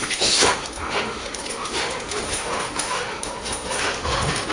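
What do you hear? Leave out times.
A group of Labrador retrievers and boxer mixes playing and wrestling together, with play growls and the scuffle and clatter of paws and bodies on a tile floor, in many short knocks and clicks.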